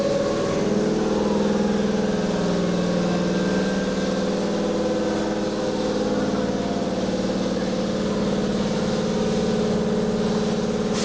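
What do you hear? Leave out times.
Keihan electric train's on-board equipment humming steadily in several tones, echoing in the underground station.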